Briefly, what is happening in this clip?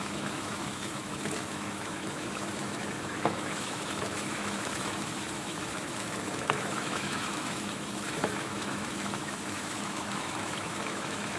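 Mutton pieces in ghee and tomato juices bubbling and sizzling steadily in a frying pan as the meat is browned, with a wooden spoon knocking against the pan a handful of times while stirring.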